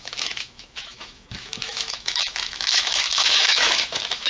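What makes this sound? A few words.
card pack wrapper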